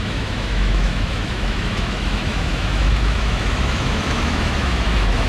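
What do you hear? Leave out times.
Steady open-air street ambience: a fountain's water jets splashing over a low hum of road traffic.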